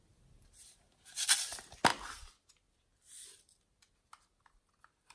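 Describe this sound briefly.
Small plastic pots of glitter and sequins being handled and shaken out over slime: short, irregular bursts of crinkly rustling and clicks with quiet gaps between, a few louder bursts standing out.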